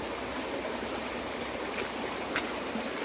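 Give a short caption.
Water running steadily, the sound of a flowing stream, with scattered small clicks and splashes.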